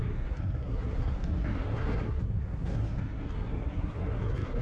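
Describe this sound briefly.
Wind rushing over the microphone of a mountain bike's camera, over the rolling rumble of tyres on a loose gravel trail, with a few sharp clicks and rattles from the bike over bumps.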